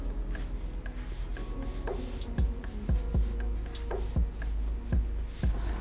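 Black felt-tip marker drawing a series of short strokes on paper, one texture line after another, each a brief scratch, irregularly spaced.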